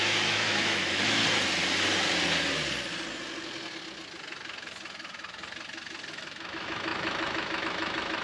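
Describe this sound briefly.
Land Rover Defender engine driving on soft sand.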